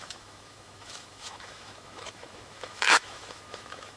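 Rustling of a plastic bag and canvas backpack as items are taken out, in a string of short scuffs, with one louder, brief rip-like rustle about two and a half seconds in.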